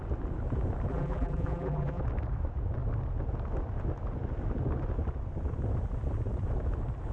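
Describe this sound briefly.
Wind buffeting a camera microphone carried on a road bike at racing speed: a loud, steady, deep rush with no letup.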